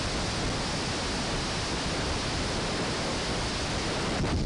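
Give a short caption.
Heavy, steady wind noise buffeting the camera microphone on a 2005 BMW F650CS motorcycle riding at highway speed, with engine and tyre noise underneath.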